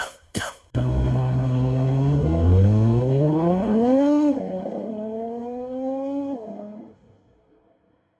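Nissan GT-R R35's twin-turbo V6 accelerating hard away, its pitch climbing, then dropping at an upshift and climbing again before the throttle comes off and the sound fades into the distance.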